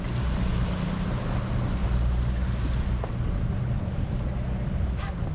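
Steady low rumble of a fishing boat's engine, with wind buffeting the microphone. A short hiss comes about five seconds in.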